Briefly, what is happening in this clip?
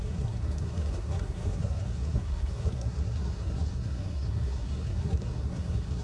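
Low, steady rumble of a Grumman F7F Tigercat's twin radial piston engines idling as it taxis.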